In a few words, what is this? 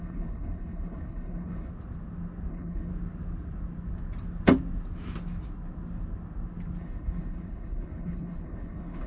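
wind noise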